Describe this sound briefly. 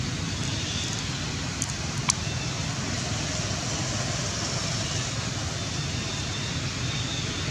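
Steady motor-vehicle and traffic noise.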